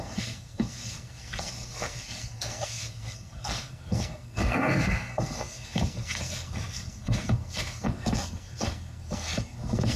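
A spoon stirring and scraping in a stainless steel mixing bowl as flour is worked by hand into a stiff creamed butter-and-sugar dough: irregular knocks and scrapes, with a longer scrape about halfway through. A faint steady hum from a preheating oven runs underneath.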